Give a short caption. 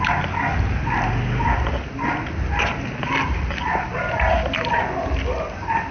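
Close-up chewing and lip-smacking of pork and rice eaten by hand, in a steady chewing rhythm with a few sharp mouth clicks.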